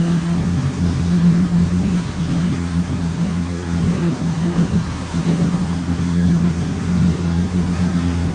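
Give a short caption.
Boat outboard motor running steadily at speed, a low even drone, with water rushing along the hull.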